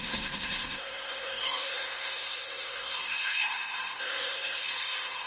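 An abrasive pad scrubbing the aluminium heat-exchanger shell in quick strokes. About half a second in, a die grinder takes over, running at a steady pitch with a constant whine as it grinds out the seal seat in the aluminium shell.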